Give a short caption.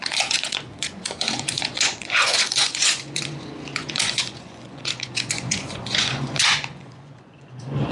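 A sterile suture peel pack of plastic film and paper being torn open and its wrapping crinkled, in a run of sharp crackles and tearing rustles.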